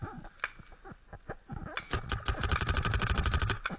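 Paintball marker firing: a few single shots, then a rapid burst of about a dozen shots a second for about a second and a half, starting about two seconds in.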